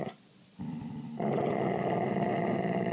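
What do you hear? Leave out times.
Dog growling over a chew toy in a tug-of-war.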